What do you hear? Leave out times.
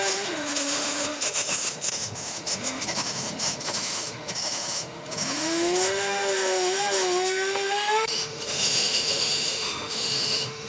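Large wooden log turning on a lathe while a hand-held cutting tool shaves it, a continuous rough scraping over the hum of the lathe's motor.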